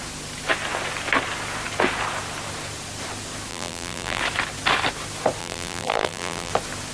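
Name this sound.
paper handling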